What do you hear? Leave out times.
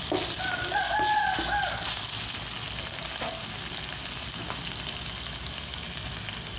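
Minced chicken frying and sizzling in oil in a non-stick kadai, stirred and scraped with a wooden spatula, with occasional knocks of the spatula on the pan.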